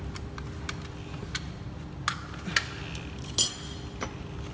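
A few sharp metallic clicks and clinks, irregularly spaced, the loudest about three and a half seconds in with a short ring, over a steady low hum.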